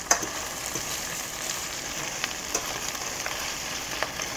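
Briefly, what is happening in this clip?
Lion's mane mushroom crumble sizzling in a stainless steel skillet with onions and peppers as it is broken up and stirred, the metal utensil clicking and scraping against the pan. The sizzle grows louder part way through.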